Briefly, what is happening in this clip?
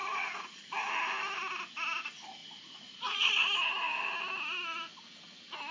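Newborn baby crying.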